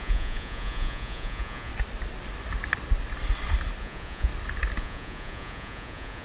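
Irregular low rumbling bumps on the microphone from wind or the angler's movement, over a faint steady rush of river water, with a few small sharp clicks; the bumps die away near the end.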